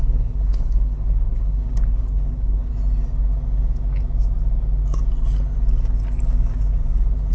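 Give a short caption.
Close-miked chewing and biting of French fries and macaroni and cheese, with scattered short mouth clicks, over a steady low rumble inside the car cabin.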